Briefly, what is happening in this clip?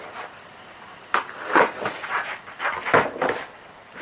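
A Pembroke Welsh corgi nosing and tearing at a cardboard snack box: irregular clusters of crackling, ripping cardboard and sharp knocks of the box against the floor, with brief pauses between bouts.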